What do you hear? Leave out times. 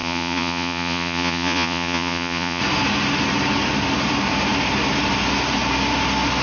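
A large sawmill band saw running steadily and cutting timber as the boards are fed through the blade.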